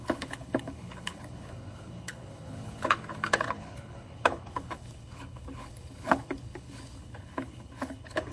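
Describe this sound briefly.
Scattered light clicks and small knocks of a screwdriver and loose screws as the motherboard screws are backed out of a Graco GMax airless sprayer's control box, over a faint steady low hum.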